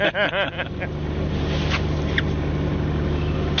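A fishing cutter's engine running steadily, a low even drone, with a few faint short clicks over it.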